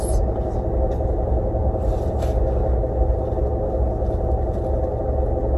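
Steady low rumble and hum of a car cabin, with a few faint clicks of a fork against a takeout bowl.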